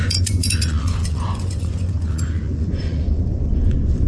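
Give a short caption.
Metal trad-climbing gear (carabiners and cams racked on a harness) clinking and jangling.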